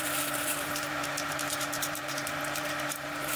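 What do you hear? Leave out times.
Fresh cranberries dropped by hand into a plastic ice cube tray, making many small, irregular clicks and taps over a steady hum.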